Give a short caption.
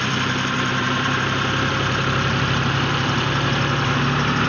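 Compact tractor's engine running under load while mowing weeds with a rear rotary cutter.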